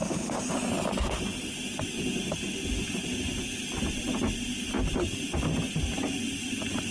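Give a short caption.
Steady hiss over a low hum.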